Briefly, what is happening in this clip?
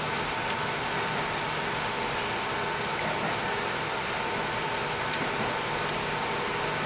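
Running sound inside a KiHa 75 diesel railcar: a steady rumble of engine and wheels on rail with a constant hum.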